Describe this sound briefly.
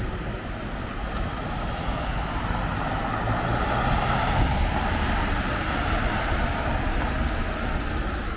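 Road traffic at an intersection.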